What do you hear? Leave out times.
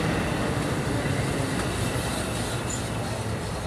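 NJ Transit Multilevel bilevel passenger coaches rolling past as the train pulls into the station, a steady rumble of wheels on rail that slowly fades as the rear cab car goes by.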